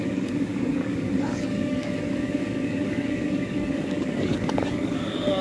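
A steady low mechanical hum with a faint tone above it, with faint voices briefly about one and a half seconds in and again near the end.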